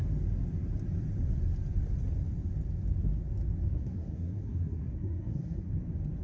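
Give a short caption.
Car being driven along a city street.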